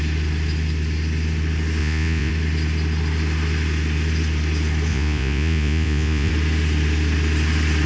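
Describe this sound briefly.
New Holland tractor's diesel engine running steadily under load as it pulls a Kverneland plough through the soil, growing gradually louder as the tractor draws near.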